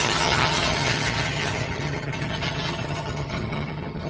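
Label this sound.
spray foam can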